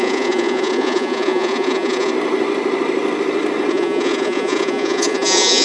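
A 1/14-scale RC semi truck running: a steady mechanical drone, with a short hiss about five and a half seconds in.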